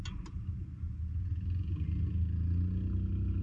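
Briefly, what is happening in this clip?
A distant motor engine droning steadily over a low rumble.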